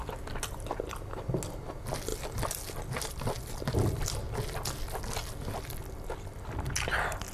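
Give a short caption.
A person eating close to the microphone, biting and chewing spicy chicken curry off the bone and mouthfuls of curry rice eaten by hand, with a steady stream of small mouth clicks throughout.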